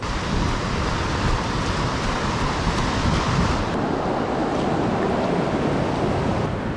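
Wind buffeting an action camera's microphone over a steady wash of surf. It starts abruptly about half a second in, after a quieter stretch of even hiss.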